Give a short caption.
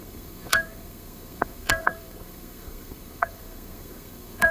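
Raindrops striking a waterproof action-camera housing: irregular sharp plinks, each with a brief ringing tone, some coming in quick clusters, over a faint steady low background.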